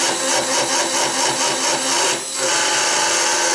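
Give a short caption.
X-Carve CNC router spindle driving an end mill through aluminium plate with heavy chatter.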